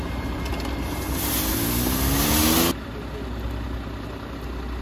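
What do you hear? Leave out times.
Fire truck's diesel engine running steadily at idle.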